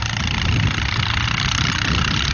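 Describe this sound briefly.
Diesel-electric locomotive engine running with a steady drone and low rumble as the train approaches.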